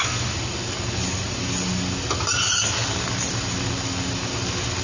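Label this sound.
stirring spoon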